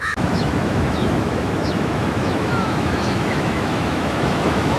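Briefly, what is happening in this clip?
A crow cawing a few times over faint background.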